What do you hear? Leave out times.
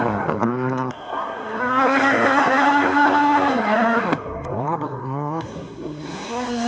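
Rally cars passing at speed on a snowy gravel stage, one after another, their engines revving hard and dropping between gear changes. Several times the sound breaks off abruptly and the next car's engine begins.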